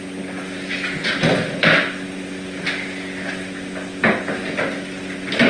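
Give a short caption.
A few sharp knocks and clacks.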